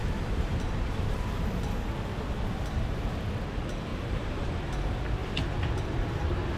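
Low wind rumble on the microphone and street noise from riding a bicycle, with a few faint ticks and one sharper clink about five seconds in.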